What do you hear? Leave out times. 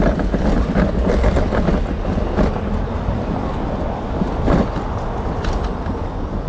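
A vehicle passing on a city street.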